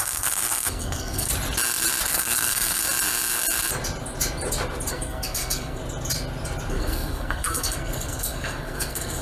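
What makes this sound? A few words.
welder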